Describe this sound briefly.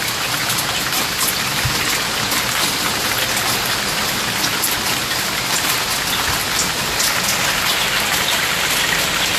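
Steady thunderstorm rain: an even hiss with scattered ticks of single drops striking.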